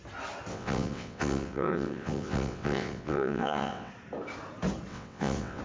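Boxing-glove punches landing with sharp thuds, several of them spread through the moment, with a man's voice in between.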